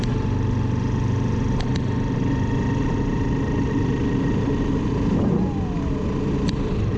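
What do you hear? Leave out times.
Motorbike engine running steadily under way, a constant low hum, with wind rumbling on the handlebar-mounted camera's microphone.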